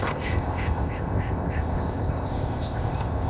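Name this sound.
bird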